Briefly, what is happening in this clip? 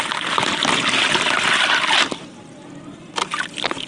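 Wet gritty clay being squeezed and crumbled by hand in a bucket of muddy water: splashing and sloshing with gritty crumbling.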